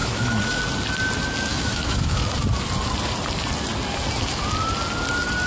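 Pork belly and mushrooms sizzling on a grill pan: a steady crackle with small pops. Behind it a distant siren wails, rising, holding and falling, then rising again near the end.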